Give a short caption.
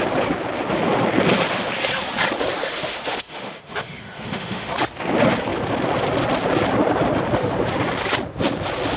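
Wind buffeting the microphone: a gusty rushing noise that swells and falls.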